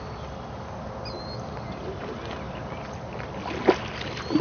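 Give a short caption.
A hooked fish splashing at the surface at the bank as it is brought to a landing net.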